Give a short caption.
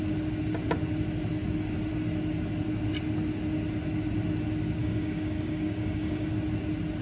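Steady mechanical hum of room ventilation, with one constant low tone.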